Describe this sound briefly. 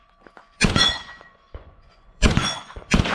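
Smith & Wesson FPC 9mm direct-blowback carbine firing about eight single shots at an unhurried, uneven pace.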